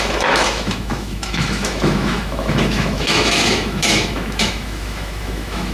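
A few short clatters and rattles of metal instruments and needles handled in enamel medical trays. The sharpest comes about half a second in, and a cluster follows around three and a half seconds in.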